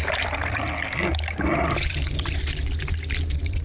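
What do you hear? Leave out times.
Underwater sound near the surface: a boat engine's steady drone with water rushing.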